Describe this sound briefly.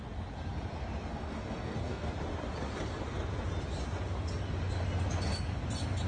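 Freight cars (tank cars, boxcars and container well cars) rolling past.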